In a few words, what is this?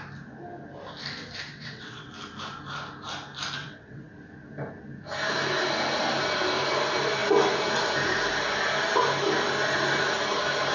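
water tap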